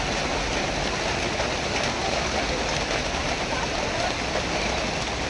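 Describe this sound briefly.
Steady rain pouring onto a wet road and trees: a continuous, even hiss.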